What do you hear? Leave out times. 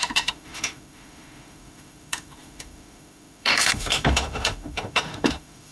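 Hand filing in the blade slot of a homemade spokeshave's steel-and-sapele body.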